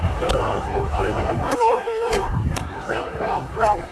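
Several people shouting and calling over one another during open rugby play, with a few sharp knocks and a low rumble underneath.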